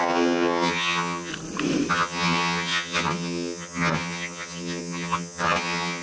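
Water sloshing in a plastic gold pan as it is swirled and dipped in a shallow creek: a rush of water for about the first second, then scattered sharp splashes and drips as water washes out over the rim.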